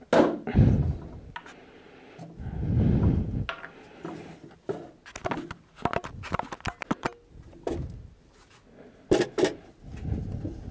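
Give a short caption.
Handling noise of a metal can of automatic transmission fluid being opened and carried: a series of short clicks, knocks and scrapes from the plastic spout cap and the tin, with a few dull thumps.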